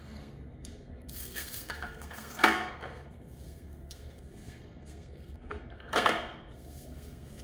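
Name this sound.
toilet brush holder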